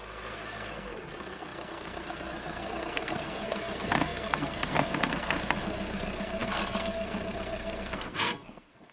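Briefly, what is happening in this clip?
Volkswagen Bora saloon's engine running as the car drives up and parks, with a dip in pitch as it slows.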